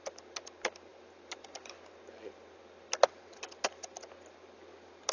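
Typing on a computer keyboard: sharp, irregular keystroke clicks in short runs with pauses between them.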